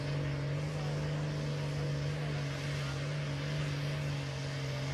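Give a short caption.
Vintage diesel tractor engine running hard at full throttle, hauling a weight-transfer pulling sled under heavy load. It is a steady engine note whose pitch slowly sinks through the pull as the engine is lugged down.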